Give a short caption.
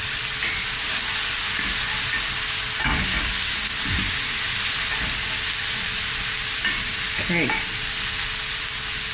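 Chopped onion, chili and garlic sizzling steadily in a little oil in a stainless steel pan, with a wooden spoon stirring and scraping through them now and then.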